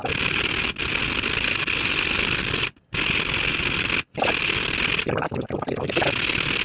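Steel hand file being drawn over the steel jaws of pliers held in a bench vise: steady rasping metal-on-metal strokes, broken by three brief pauses. The file is cutting away the serrated teeth to make the jaws smooth.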